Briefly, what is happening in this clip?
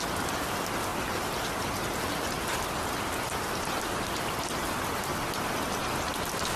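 Steady rain: an even hiss with many scattered sharp drop ticks.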